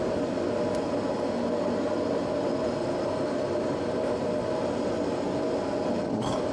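A steady, even roar, with a faint click about a second in and a short clatter about six and a half seconds in as food is handled on the counter.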